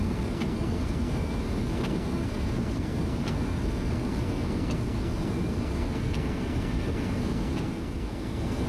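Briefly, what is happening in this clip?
Steady low rumble of a car's engine and tyres heard from inside the cabin while driving on a snowy highway.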